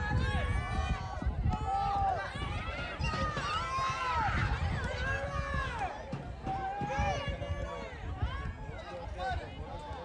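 Several voices shouting and calling out over one another without a break, over a low rumbling background.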